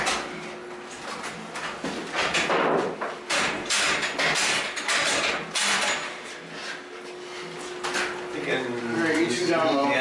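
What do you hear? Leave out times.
Irregular knocks, bumps and rattles of a large wooden crate being tilted and moved on a cart, coming in scattered bursts.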